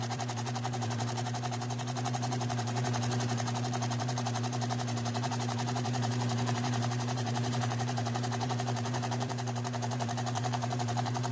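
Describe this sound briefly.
Bridgeport milling machine's end mill cutting the gasket deck of a Stihl MS200T magnesium crankcase. The motor hum is steady under a fast, even rattle from the cutter taking a light skim cut to lower the deck and tighten the squish.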